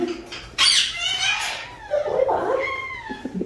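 Pet parrots calling: a high squawk at the start, a louder harsh screech about half a second in that lasts about a second, then a few falling calls near the end.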